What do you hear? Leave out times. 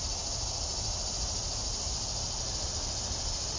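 Steady outdoor ambience: an even, high insect chorus with a low rumble beneath, unchanging throughout.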